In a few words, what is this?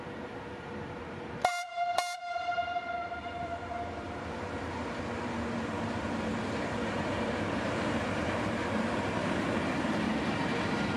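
train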